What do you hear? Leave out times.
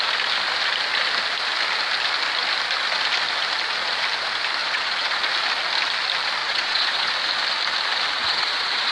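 Moderate rain falling steadily: an even hiss of rain with scattered sharper taps of single drops.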